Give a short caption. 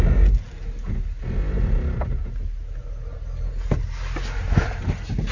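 Camera handling noise as a handheld phone is moved about.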